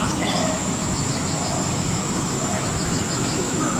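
Insects chirping: a steady high trill with short pulses repeating about five times a second, over a low background hum.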